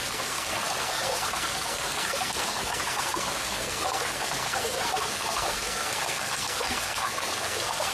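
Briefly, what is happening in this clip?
Shallow rocky stream running over stones, a steady water sound.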